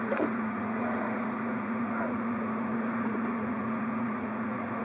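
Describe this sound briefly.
A hammer tapping a small watchmaker's screwdriver against an aluminium transistor heatsink to mark the spot for drilling.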